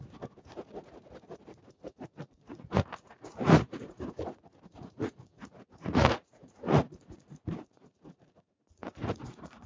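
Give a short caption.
A piece of sponge dabbed repeatedly against a stretched canvas while pouncing on acrylic paint: irregular soft pats and taps.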